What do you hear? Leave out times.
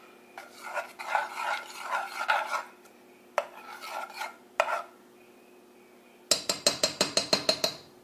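A fork stirring and scraping chunks of butter melting in a saucepan, with a light sizzle, in scattered bursts.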